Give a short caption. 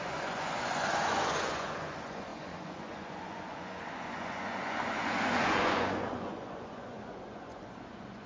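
Road traffic passing close by.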